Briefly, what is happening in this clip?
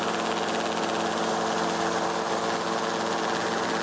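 Steady engine and rotor noise of a low-flying aircraft, heard from on board.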